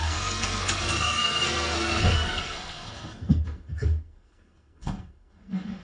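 Power drill running for about three seconds, its whine rising slightly just before it winds down, followed by a few light knocks.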